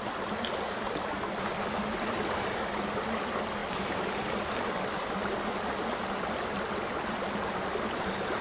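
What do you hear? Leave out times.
Steady rushing noise of running water throughout.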